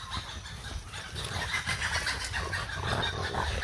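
French bulldogs moving about and snuffling, with footsteps rustling through grass and dry leaves: a string of small crackles over a low rumble.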